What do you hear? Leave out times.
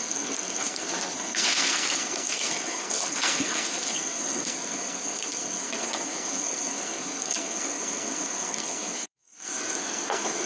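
Steady high-pitched insect buzz over a background hiss.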